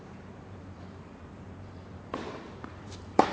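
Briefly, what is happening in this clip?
Tennis rally on a hard court: a series of sharp pops from the ball being struck by rackets and bouncing, with a short echo in the hall.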